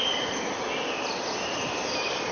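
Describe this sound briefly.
Small woodland songbirds calling and singing over a steady background hiss, with many short chirps and trills scattered throughout.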